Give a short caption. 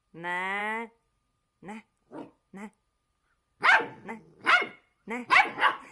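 A puppy vocalizing in a rapid, talk-like back-and-forth of barks, yowls and yips.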